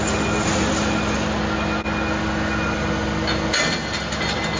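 Roll-off truck's engine running with a steady hum, with a short, sharp clatter of metal a little before four seconds in.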